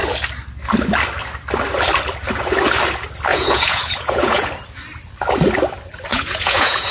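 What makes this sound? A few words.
water splashing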